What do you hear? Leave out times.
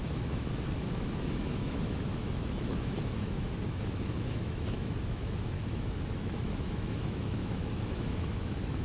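Honda CBR1100XX Blackbird's inline-four engine running at a steady cruise, with wind rushing over the microphone.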